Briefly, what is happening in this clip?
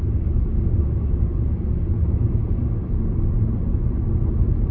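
A moving car heard from inside: a steady low rumble of road and engine noise at cruising speed.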